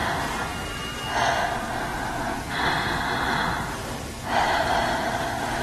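A woman's faint, strained breathing: four long, rasping breaths in a row, each about a second.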